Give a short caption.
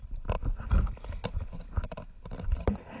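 Fast shallow river water rushing and slapping against the plastic hull of a sit-on-top kayak as it rocks downstream.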